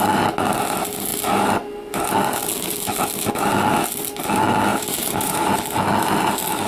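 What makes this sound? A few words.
welding arc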